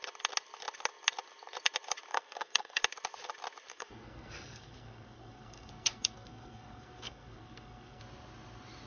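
Large knife chopping Brazil nuts on a bamboo cutting board: quick sharp knocks of the blade on the wood and crunching nut pieces for about four seconds. Then the chopping stops abruptly, leaving a steady low hum with a few faint clicks.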